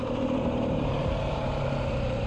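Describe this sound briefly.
KTM 450 dirt bike's single-cylinder four-stroke engine running under way, with wind noise over the microphone.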